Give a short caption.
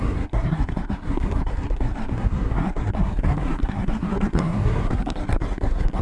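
Motorcycle under way at road speed: a steady engine note mixed with wind noise on the microphone.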